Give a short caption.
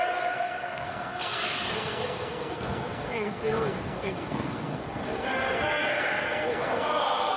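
Basketball game: a ball bouncing on a hard court, mixed with players' and onlookers' shouts and chatter.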